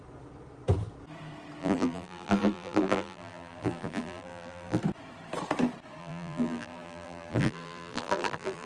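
Plastic tubs, food containers, cartons and bottles being set down one after another on a countertop: a string of irregular knocks and clacks, with a heavier thump about half a second in.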